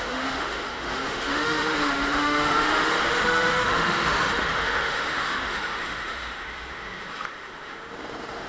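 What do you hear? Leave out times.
Two-stroke Rotax kart engine heard onboard.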